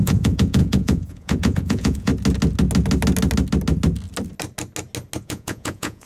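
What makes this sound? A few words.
tapping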